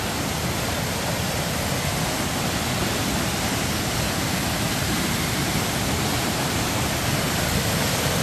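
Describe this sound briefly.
Steady rushing of running water, slowly growing louder.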